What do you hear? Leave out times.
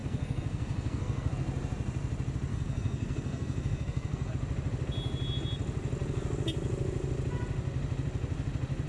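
Triumph Scrambler 400's single-cylinder engine idling steadily at a standstill, under the hum of surrounding city traffic.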